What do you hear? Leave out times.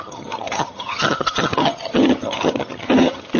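Freezer frost ice being bitten and chewed close to the microphone: a dense run of crisp, repeated crunches.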